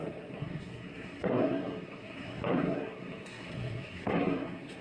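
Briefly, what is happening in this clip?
Fireworks going off out of sight.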